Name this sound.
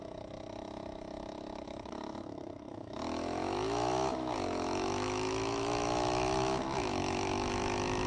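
motorcycle engine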